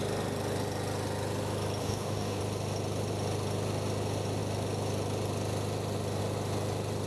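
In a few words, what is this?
lawn mower engine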